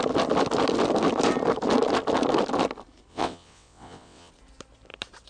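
A particle bait mix of tiger nuts, maize, wheat and hemp rattling as it is shaken hard in a lidded plastic bucket to coat it in bait powder. The rattling stops about three seconds in, followed by a single knock as the bucket is set down, then a few light handling clicks.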